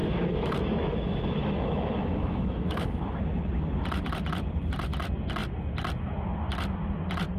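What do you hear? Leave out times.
Airbus A400M's four TP400 turboprop engines on landing approach.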